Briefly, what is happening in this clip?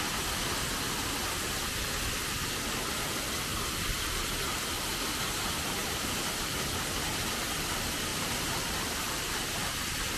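Waterfall pouring over a rock face into a plunge pool: a steady rushing hiss.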